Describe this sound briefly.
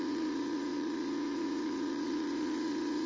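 Small electric air compressor running steadily with an even, pitched hum while compressing biogas from an inner tube into a propane tank.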